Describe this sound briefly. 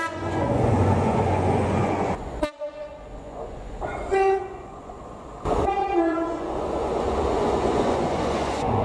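British passenger trains sounding two-tone horns: repeated high–low blasts in several clusters, with the rumble and wheel clatter of passing trains between them. There are abrupt breaks where one clip cuts to the next.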